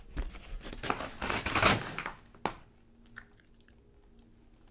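Crinkling and rustling of a brown paper mailer being handled and torn open by hand, with one sharp knock about two and a half seconds in, then a few faint clicks.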